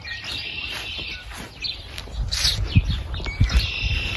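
Birds chirping and singing in short phrases, with a low irregular rumble on the microphone that grows over the second half.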